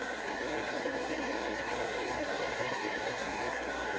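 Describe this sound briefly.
Electric stand mixer running steadily, its motor humming with a held whine while the beaters work cake batter in a glass bowl.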